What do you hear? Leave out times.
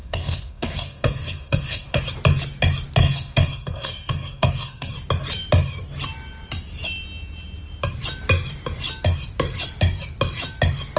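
Head knife stropped on a leather strop.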